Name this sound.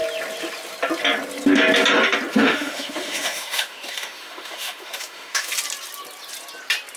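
rooster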